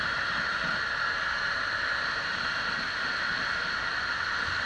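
Power sander running steadily against a boat hull, sanding off the old epoxy laminate: an even, unbroken hiss.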